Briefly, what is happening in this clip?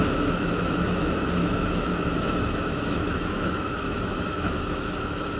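KiHa 85 diesel railcar running, heard inside the passenger cabin.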